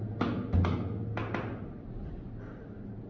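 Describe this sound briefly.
Butchering beef on a cutting board: irregular thuds and knocks of the knife and meat slabs hitting the board.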